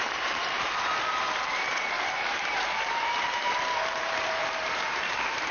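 Large arena audience applauding steadily, with some cheering rising over the clapping.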